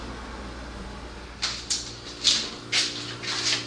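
Footsteps in flip-flops on a concrete floor: a string of sharp slaps about half a second apart, starting a little under two seconds in, over a low steady hum.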